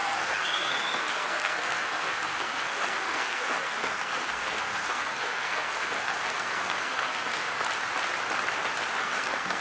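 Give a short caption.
Large audience applauding.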